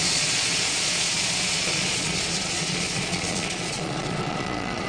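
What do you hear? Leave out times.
Roasted-coffee destoner running steadily under its motor inverter, a continuous machine noise with a few steady tones.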